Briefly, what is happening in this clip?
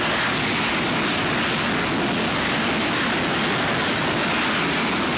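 Copenhagen Suborbitals' TM65 Tordenskjold liquid-oxygen and ethanol rocket engine firing on a static test stand: a loud, steady rushing noise at an even level throughout.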